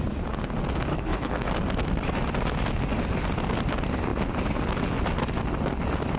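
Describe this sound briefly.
Passenger train running at speed, heard from on board: a steady rush of wind over the microphone with the rumble and rattle of the wheels on the track.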